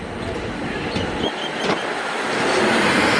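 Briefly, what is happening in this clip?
Passenger train coaches rolling past close by, the wheels clicking over rail joints in an uneven clickety-clack.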